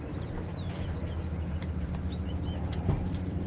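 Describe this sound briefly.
Steady low hum throughout.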